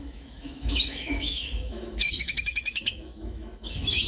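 Peach-faced lovebirds (lutino yellow-and-red birds) calling: two short, shrill calls about a second in, then a rapid chattering run of about ten notes lasting nearly a second.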